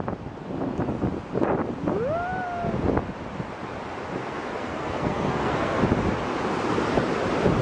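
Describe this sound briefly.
Wind buffeting the microphone in uneven gusts over the steady rush of a waterfall cascading over rocks.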